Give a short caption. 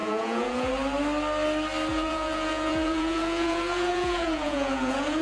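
Sport motorcycle engine held at high revs during a burnout, its rear tyre spinning and smoking on the floor.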